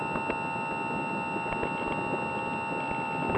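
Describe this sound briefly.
Easy Star 2 model plane's electric motor and pusher propeller running at steady throttle, a constant high whine, heard from the onboard camera with air rushing past.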